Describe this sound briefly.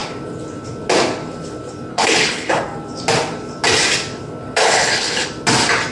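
A spoon scraping and knocking grated courgette out of a shallow dish into a mixing bowl.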